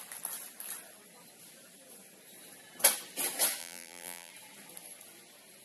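A sharp knock about three seconds in, then two softer knocks close behind it, over faint background noise.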